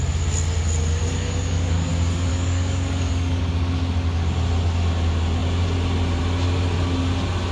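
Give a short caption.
Heavily loaded diesel truck's engine labouring up a steep climb.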